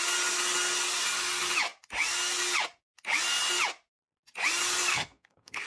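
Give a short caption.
Bauer 20V brushless impact wrench spinning free with no load in a series of trigger pulls.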